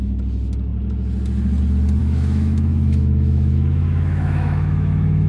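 Car engine and road noise heard from inside the cabin while driving: a steady low drone that grows slightly louder about two seconds in.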